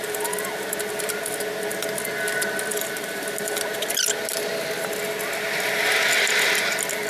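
Hobby knife scratching and cutting into foam board, with small crackles and clicks as the blade works through the foam and two brief squeaks about four seconds in.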